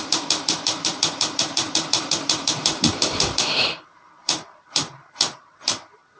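Sony A7 II focal-plane shutter unit run on bench voltage: its shutter charge motor hums while the mechanism clicks rapidly and evenly, about seven times a second, the shutter now working rather than staying shut. The run stops about three and a half seconds in with the blades left open, followed by a few separate, fainter clicks.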